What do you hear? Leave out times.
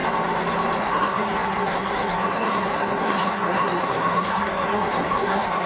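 Single-cylinder stationary diesel engine picking up speed.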